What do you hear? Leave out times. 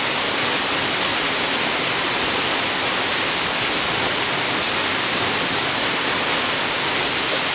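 Steady rush of fast-flowing river water, a constant loud noise without change.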